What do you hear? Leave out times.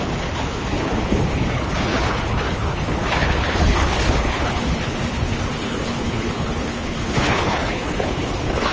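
Stormy sea: a steady rush of wind and surf.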